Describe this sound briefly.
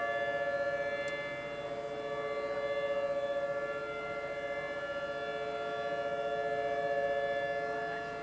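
Outdoor tornado warning sirens, a Federal Signal 3T22 and Whelen sirens, sounding a steady chord of several held notes that slowly swells and fades, heard from inside a parked car.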